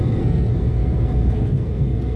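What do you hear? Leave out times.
Embraer 175's twin GE CF34-8E turbofan engines at takeoff power, heard inside the cabin during the takeoff roll.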